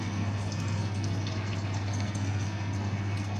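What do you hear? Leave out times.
Eggplant omelette (egg and eggplant mixture) frying in oil in a pan on a gas burner.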